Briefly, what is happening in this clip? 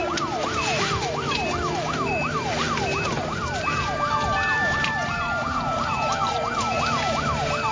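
Ambulance siren on the yelp setting: a fast, repeating rise-and-fall wail.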